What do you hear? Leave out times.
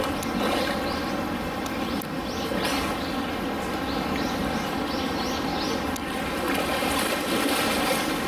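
Water splashing and trickling, with a steady hum underneath.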